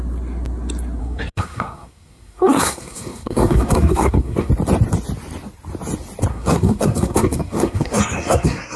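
A dachshund burrowing its head into sofa cushions and blankets, making a rapid, irregular run of rustling and snuffling against the fabric that starts about two and a half seconds in. Before it there is a low steady hum that cuts off abruptly.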